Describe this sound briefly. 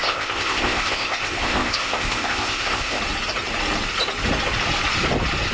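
John Deere 4430's six-cylinder turbo diesel engine running just after a cold start.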